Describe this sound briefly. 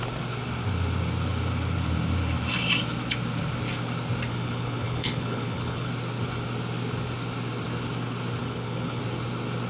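Steady low hum of room tone.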